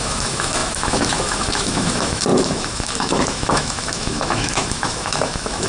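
Scattered small crackles and pops, one louder about two seconds in, from pieces of fat rendering in a hot pan over a wood fire.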